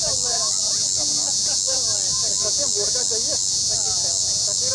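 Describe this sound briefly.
Steady, high-pitched chorus of summer insects with a fine, even pulse, the loudest sound throughout. Faint distant voices are heard under it now and then.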